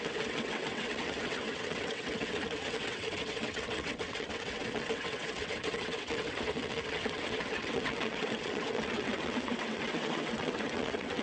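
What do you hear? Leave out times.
Metso GP100 cone crusher running under load, crushing rock delivered by its feed conveyor.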